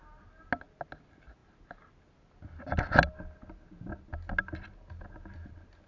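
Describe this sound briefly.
Movement and handling noise from an airsoft player's rifle and gear, with steps on dry leaves and gravel.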